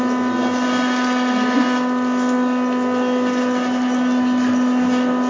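A steady hum at one unchanging pitch with many even overtones, with a few faint clicks.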